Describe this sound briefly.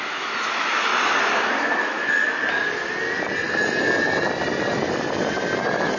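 Electric skateboard motor whining under load while climbing a hill, with its wheels rolling on asphalt.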